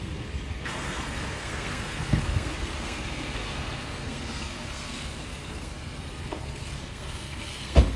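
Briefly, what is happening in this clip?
Road traffic ambience: cars and buses running on slushy, snow-covered streets, with the background noise changing abruptly a few times.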